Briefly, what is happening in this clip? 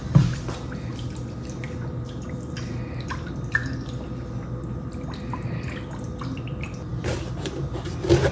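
Kitchen knife cutting a red bell pepper and an onion on a hard countertop.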